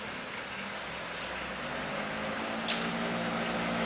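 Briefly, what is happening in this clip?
Street traffic noise with scattered clicks and knocks.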